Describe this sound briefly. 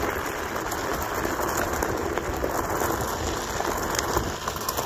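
Steady rushing, crackling noise of a Onewheel electric board's tyre rolling over a gravel trail.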